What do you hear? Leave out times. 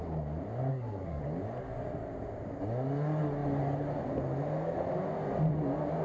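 Off-road 4x4 engines revving up and down again and again under load as the vehicles churn over snow and ice.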